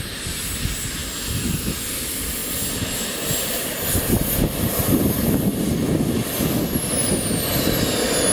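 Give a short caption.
Simjet 2250 model jet turbine whining, growing steadily louder as the RC jet taxis closer.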